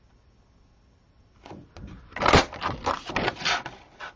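A hand-held craft leaf punch snapping through cardstock with one sharp click about two and a half seconds in, surrounded by smaller clicks and paper rustling as the card is shifted in the punch.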